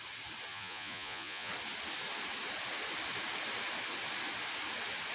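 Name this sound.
wind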